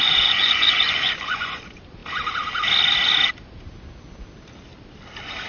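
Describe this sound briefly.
Electric motor and gears of a 1/10-scale Axial Wraith RC rock crawler whining in repeated bursts of throttle as it climbs.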